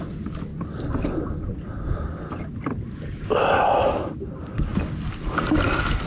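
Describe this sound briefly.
Wind and water noise around a small fishing boat, with knocks from handling the rod and spinning reel.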